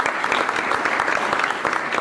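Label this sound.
applause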